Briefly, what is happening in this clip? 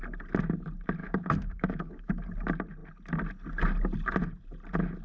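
Water splashing and slapping against a stand-up paddle board close to the microphone: a dense, irregular run of small splashes from the board moving through the water.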